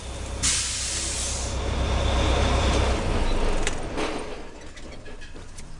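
Volvo VNL semi-truck running, with a hiss of air brakes lasting about a second, about half a second in. The low engine rumble drops away a little over two and a half seconds in.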